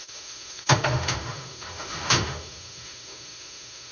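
Onion and garlic sizzling in a skillet on a gas stove, with a few sharp knocks about a second in and again a little past two seconds as the pan is shaken and set back on the burner grate.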